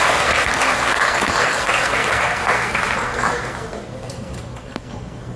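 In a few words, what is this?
applause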